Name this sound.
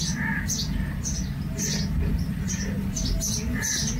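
bird chicks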